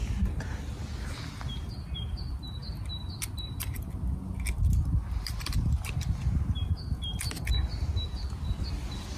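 A small songbird repeating a short phrase of quick high notes, in two runs. Sharp single clicks every few seconds from pruning secateurs snipping off thin branch tips.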